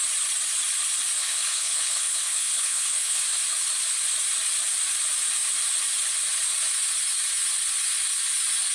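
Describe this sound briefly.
Compressed air hissing through a model diagonal paddle steamer engine.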